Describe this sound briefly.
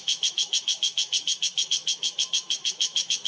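Cicada calling.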